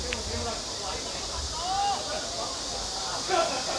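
Players' voices calling out across an outdoor football pitch, with one louder shout near the end, over low wind rumble on the microphone and a steady high hiss.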